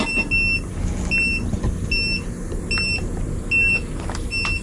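Buzzer in a 5-inch FPV quadcopter giving short high-pitched beeps about once a second, the warning it sounds when the flight battery is running out.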